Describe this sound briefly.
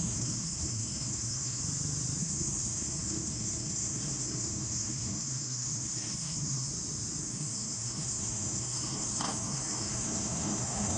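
Steady, loud, high-pitched drone of an insect chorus, with a low rumble beneath it.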